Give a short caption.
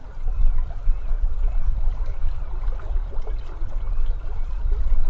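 River water flowing steadily, with wind rumbling low on the outdoor camera microphone.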